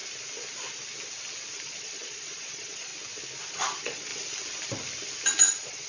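Low sizzling of fenugreek leaves and peas frying in a steel kadhai. A steel spoon clinks against the pan a few times, with one sharp, ringing clink near the end that is the loudest sound.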